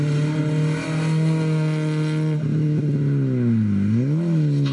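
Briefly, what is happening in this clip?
Renault Clio rally car engine revving hard on a tarmac special stage, its pitch climbing under acceleration and dropping sharply at gear changes and lift-offs, several times over.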